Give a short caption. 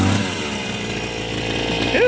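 Chainsaw cutting into a tree stump and its roots at ground level.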